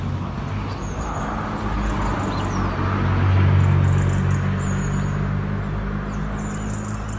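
Low, steady engine hum that swells about halfway through and then eases off, with short high bird chirps over it.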